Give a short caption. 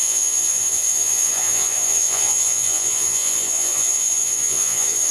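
IAR-330L Puma helicopter hovering: a steady high turbine whine from its twin turboshaft engines over the rotor noise.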